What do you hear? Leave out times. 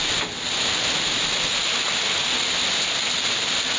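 Squall-line thunderstorm wind and rain: a loud, steady rushing noise.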